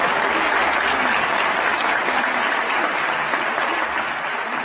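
Large concert-hall audience applauding after a performance, dense clapping that thins slightly near the end.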